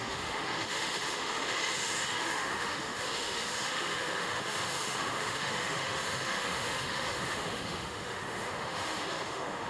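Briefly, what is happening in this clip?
Heavy diesel mining machinery running steadily: a Cat 6015B hydraulic excavator at work.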